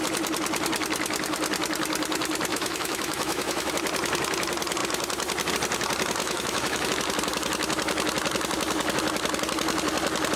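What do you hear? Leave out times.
Orsi Argo tractor's single-cylinder two-stroke hot-bulb engine pulling a plough at full throttle: a rapid, steady stream of sharp exhaust beats.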